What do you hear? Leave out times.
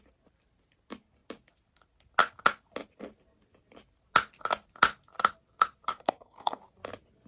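Chunks of white and cream chalk bitten and chewed close to a microphone: dense, sharp crunching.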